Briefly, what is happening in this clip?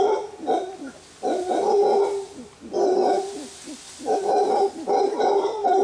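Mantled howler monkey roaring.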